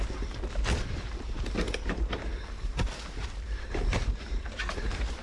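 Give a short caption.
Mountain bike rolling fast over a dirt forest trail: a steady low rumble with frequent irregular knocks and rattles as the bike jolts over roots and bumps.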